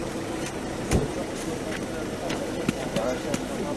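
Indistinct voices of several people talking, with a single thump about a second in.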